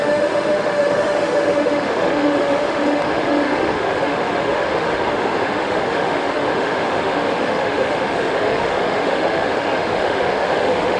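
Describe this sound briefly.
Freight train of open wagons rolling past behind two Sr2 electric locomotives: a steady, loud rumble and rattle of wheels on rail.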